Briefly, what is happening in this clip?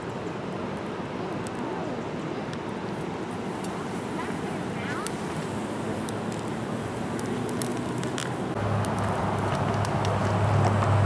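Steady rush of river water with the crackle and pops of a small birch-wood fire burning in a fire bowl.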